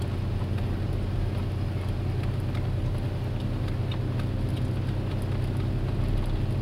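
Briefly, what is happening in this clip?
Engine and tyre noise of a vehicle heard from inside the cabin, driving up a rough dirt road: a steady low drone with faint rattles and clicks.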